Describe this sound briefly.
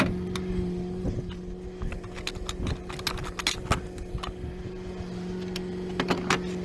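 A diesel tow truck idling with a steady low hum while wheel dollies are taken off a towed car and stowed on the truck: a string of sharp metal clanks and clicks.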